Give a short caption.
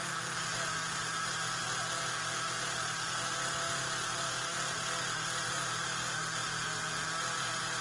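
Hobao Hyper 21 three-port nitro engine running steadily at high revs.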